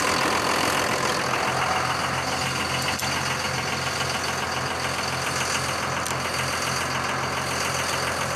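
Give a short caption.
Vehicle engine idling steadily close by, a constant pulsing hum.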